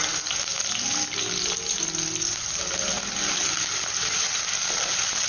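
Sliced shallots sizzling and frying steadily in hot oil in a pan, with a spatula stirring them near the end.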